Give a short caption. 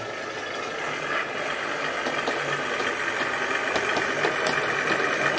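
Simulated diesel engine sound from the DCC sound decoder and small speaker of a Hornby Ruston 48DS model shunter, running steadily.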